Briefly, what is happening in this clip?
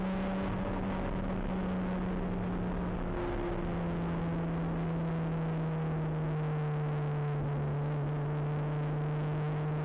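Toyota Celica ST185's turbocharged 2.0-litre four-cylinder engine under way, heard loud from inside the stripped, roll-caged cabin.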